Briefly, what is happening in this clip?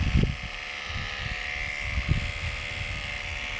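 Electric horse clippers running with a steady hum as they trim hair on the horse's poll for a bridle path.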